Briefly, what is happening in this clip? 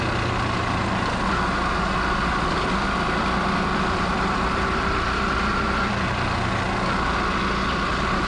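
A vehicle's engine and road noise as it drives along.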